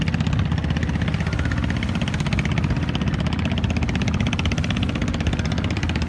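Boat engine running steadily while under way, a loud fast even beat of firing pulses with no change in speed.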